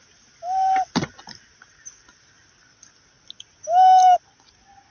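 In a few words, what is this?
monkey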